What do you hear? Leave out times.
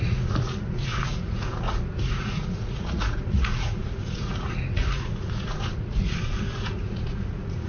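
Bare hands squeezing and kneading a wet batter of glutinous rice flour, coconut milk and desiccated coconut in a bowl, making soft wet squeezing sounds that repeat irregularly.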